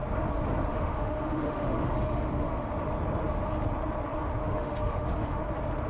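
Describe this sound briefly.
Riding an e-bike: a steady low rumble of wind on the action-camera microphone and tyres on the pathway, under a steady whine from the e-bike's motor.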